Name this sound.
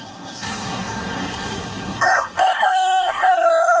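rooster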